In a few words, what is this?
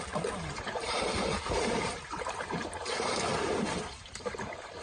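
water splash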